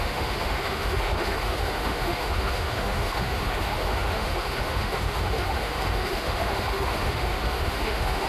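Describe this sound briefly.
Shallow gravel creek running steadily over stones, with the burble of a small riffle and no splashes or other sounds.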